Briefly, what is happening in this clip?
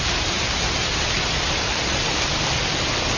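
Steady heavy rain, an even hiss across the whole range.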